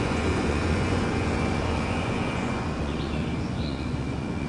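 Steady outdoor background noise: a low, even hum with a few faint bird chirps about three to four seconds in.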